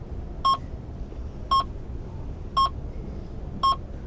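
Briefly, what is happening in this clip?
Patient monitor beeping with the heartbeat.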